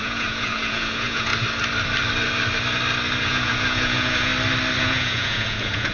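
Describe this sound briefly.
Quad bike (ATV) engine running steadily as it is ridden along a dirt track.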